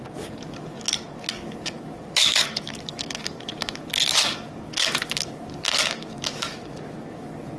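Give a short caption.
Plastic knob of a heart-shaped toy candy machine being turned over and over, with ramune candy pellets dropping into its outlet.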